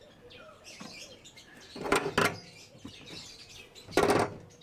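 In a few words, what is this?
pliers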